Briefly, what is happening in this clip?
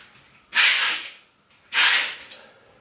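Plastic slider disc scraping across the floor under a bare foot during sliding lunges: a series of short hissing rubs, mostly in pairs as the foot slides out and back.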